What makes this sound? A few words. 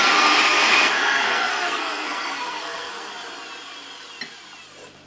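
stand mixer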